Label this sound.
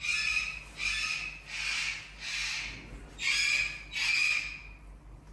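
animal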